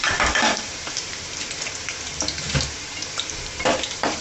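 Wooden spatula stirring almonds frying in oil in a kadai: a quick run of scrapes and knocks against the pan in the first second, a few single ones later, over a faint sizzle of frying.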